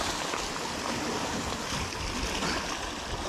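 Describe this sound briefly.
Sea surf breaking and washing against rocks, swelling and easing, with wind buffeting the microphone.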